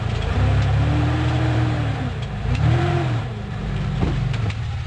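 4x4 truck engine rock crawling, revving up and back down twice as the truck works over boulders, with a sharp knock about four seconds in.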